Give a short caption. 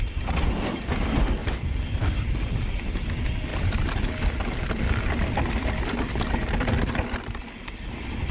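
Downhill mountain bike rolling over a dirt trail.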